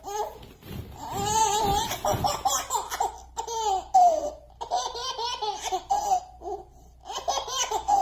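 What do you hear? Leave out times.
Babies laughing in repeated fits, several babies in turn, with short pauses between the fits.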